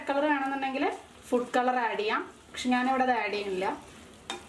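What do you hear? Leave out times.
Gobi manchurian (fried cauliflower in sauce) sizzling in a nonstick frying pan as it is stirred with a plastic spatula, with a woman's voice talking over it throughout.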